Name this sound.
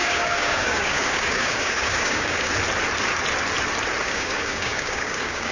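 applause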